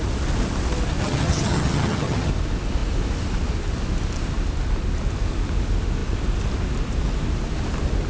Schillig, Wangerland - wind in grass
wind in grass, near the shore
(Sony PCM D50, DPA4060)
13 September 2014, ~17:00